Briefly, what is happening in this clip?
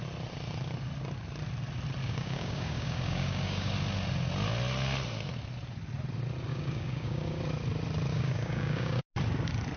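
Several enduro dirt-bike engines revving hard in repeated bursts, pitch rising and falling, as the bikes churn through a muddy, water-filled ditch and climb out of it.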